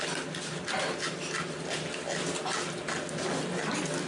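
Scattered light clicks and knocks of metal chopsticks and spoon against an earthenware pot and small dishes during a meal, over a steady low hum.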